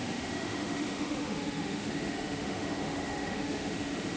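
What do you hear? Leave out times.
IFB industrial dishwasher running: a steady rushing noise over a constant low hum, with a faint high whine, unchanging throughout.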